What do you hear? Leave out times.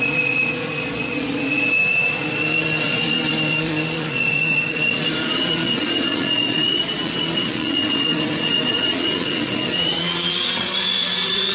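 Henry vacuum cleaner running with a TurboCat EX air-driven turbo head on carpet: a steady whining hum whose low part wavers.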